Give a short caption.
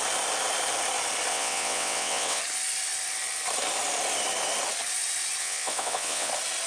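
Small handheld electric chainsaw running with a steady whine as it cuts through tree branches and trunk wood.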